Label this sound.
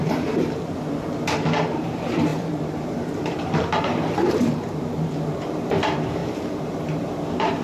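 ladle and pot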